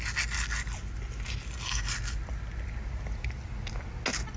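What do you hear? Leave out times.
Manual toothbrush scrubbing teeth in short scratchy strokes, over a steady low rumble.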